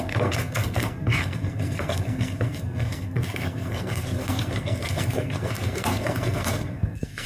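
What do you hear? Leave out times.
A metal spoon stirring and scraping a wet herbal paste in a plastic tub.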